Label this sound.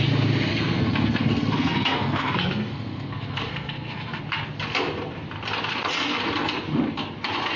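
machine motor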